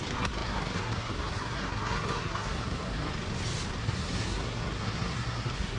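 Steady low rumble of street traffic, with motor vehicles, a truck among them, running close by.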